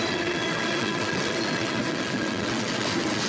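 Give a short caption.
Freight train cars rolling steadily past, steel wheels clattering over the rails, with thin high squeals from the wheels.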